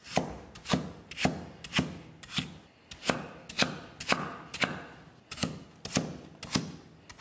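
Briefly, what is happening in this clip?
Chinese cleaver chopping a peeled potato into roll-cut chunks on a thick round wooden chopping board.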